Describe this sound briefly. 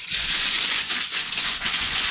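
Plastic shrink wrap being torn and crumpled off a box.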